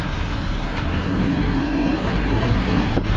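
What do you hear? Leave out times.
A motor boat runs at low speed.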